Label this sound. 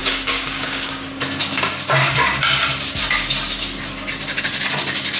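scraping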